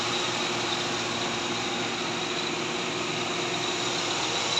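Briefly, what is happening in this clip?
GMC Sierra's 6.2 L V8 idling steadily on freshly installed spark plugs, heard close at the front of the engine by the belt and alternator.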